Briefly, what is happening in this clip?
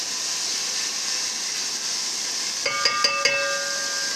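Marinated chicken pieces sizzling steadily as they fry in an aluminium pot.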